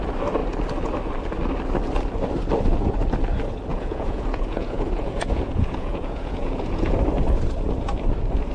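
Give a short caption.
Polygon Syncline C2 carbon hardtail mountain bike riding down a dirt trail: a steady rush of knobby tyres rolling over dirt and leaves, with scattered clicks and knocks as the bike and its suspension fork rattle over bumps.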